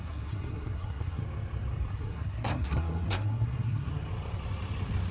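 The 6.7-litre Cummins inline-six turbodiesel of a 2011 Ram 3500 idling with a steady low rumble. Two sharp clicks come through about two and three seconds in.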